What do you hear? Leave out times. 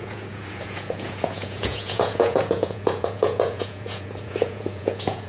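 Wire fox terrier puppies' claws clicking on a hardwood floor as they scamper about.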